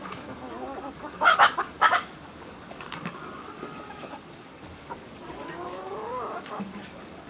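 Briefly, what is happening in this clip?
Roosters crowing.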